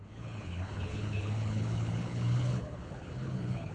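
Congested road traffic: many vehicle engines running under a steady hum and street noise, growing louder to a peak about two and a half seconds in, then easing off.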